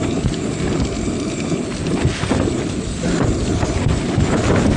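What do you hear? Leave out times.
Steady rushing hiss of a camping stove burner.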